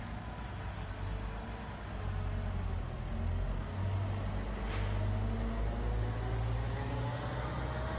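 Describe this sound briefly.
Caterpillar M315 wheeled excavator's diesel engine running under load as the machine drives on its tyres.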